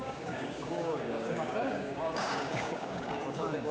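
Several people talking at once, indistinct chatter, with a brief sharp noise a little past halfway through.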